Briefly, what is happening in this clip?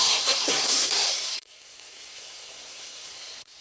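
Oil sizzling and bubbling in a pan as garlic and curry leaves fry, heard in a string of short clips that cut in and out abruptly, with the odd click of a utensil.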